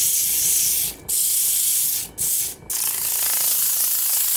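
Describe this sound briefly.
Sandpaper held by hand against a wooden vase spinning on a woodturning lathe: a steady hiss of sanding, broken by a few brief gaps where the paper lifts off.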